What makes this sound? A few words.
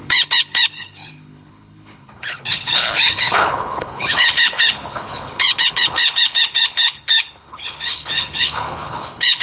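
parakeet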